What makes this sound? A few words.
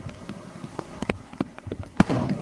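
fireworks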